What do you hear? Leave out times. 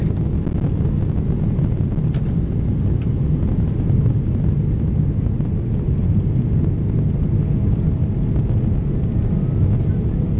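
Jet airliner at takeoff thrust, heard from inside the cabin over the wing: a loud, steady deep rumble of the engines and airflow through the takeoff roll and lift-off.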